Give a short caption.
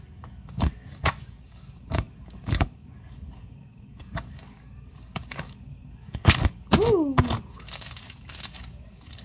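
Homemade glue slime being kneaded and stretched by hand as glitter is worked in.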